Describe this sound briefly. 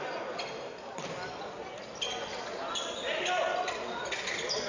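Futsal game sounds on a wooden indoor court: repeated ball kicks and bounces and short high shoe squeaks, over indistinct shouts from players and the crowd, carrying in the large hall.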